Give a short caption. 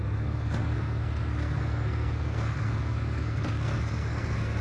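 Three-cylinder engine of a Yamaha YXZ1000 side-by-side buggy running steadily as it drives along.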